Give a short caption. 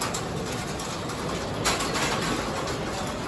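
Bus terminal ambience: a steady background rumble with four brief hissing swells over it.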